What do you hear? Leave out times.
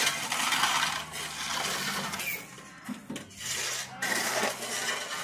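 Shovels scraping and digging into gravel and dirt.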